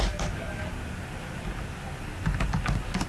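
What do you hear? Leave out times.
Computer keyboard typing: irregular single keystrokes.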